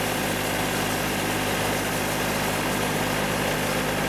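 John Deere compact tractor's diesel engine running steadily, with a continuous rush of snow being thrown.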